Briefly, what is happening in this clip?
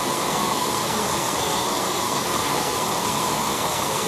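Water spraying steadily from a rinse hose wand onto a freshly dipped part over a hydrographics tank, rinsing off the film residue.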